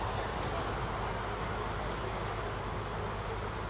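A boat's engine running steadily while under way: a low, even drone under a constant rushing noise.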